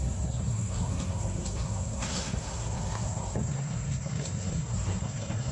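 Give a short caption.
Forest ambience: a steady high-pitched insect drone over a constant low rumble.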